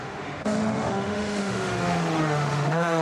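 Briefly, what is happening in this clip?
Historic rally car engines revving hard, pitch climbing and dropping again and again through gear changes, with tyres squealing at times.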